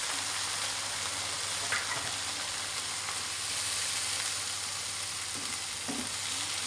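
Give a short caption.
Stir-fry of tempeh, tofu and vegetables sizzling steadily in a frying pan with a splash of added water, stirred with a slotted metal spoon.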